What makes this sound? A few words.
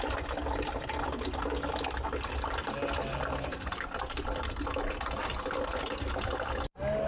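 water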